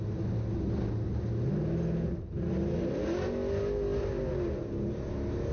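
LS1 V8 of a NASCAR truck heard from inside the cab under acceleration: the engine note climbs, drops out briefly about two seconds in at a gear change, then revs up and falls away again as the throttle comes off.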